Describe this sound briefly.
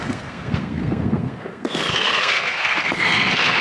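Senatore aerial fireworks show: a quick run of sharp shell bursts over steady crackling.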